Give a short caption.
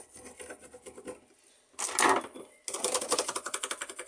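Scraping and rubbing on the heating element of an HP LaserJet 1300 fuser, cleaning off old toner. It comes in several spells.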